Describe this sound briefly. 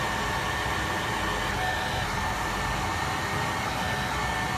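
Hot-air dryer blowing steadily with a constant whine, heating the phone's display frame so the rear camera can be lifted off.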